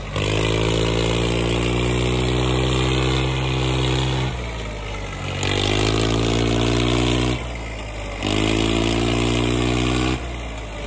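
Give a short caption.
Swaraj 855 tractor's three-cylinder diesel engine working under load, pulling a fully loaded trolley.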